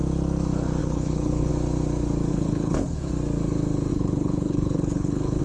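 2001 Yamaha YZ426F's single-cylinder four-stroke engine running steadily at part throttle, with one sharp crack about two and a half seconds in.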